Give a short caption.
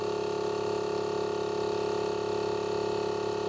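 12-volt DC reciprocating piston air compressor running continuously with a steady hum, filling its tank as the pressure climbs.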